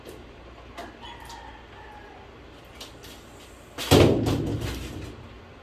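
Scissors snipping a few times while a gift is wrapped. About four seconds in comes a loud, sudden sound that fades away over about a second and a half.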